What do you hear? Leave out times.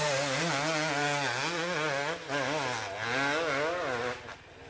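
KTM enduro dirt bike engine revving hard up and down as the rider works the throttle climbing a steep, leaf-covered slope.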